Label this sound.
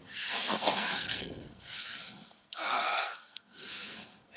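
breathing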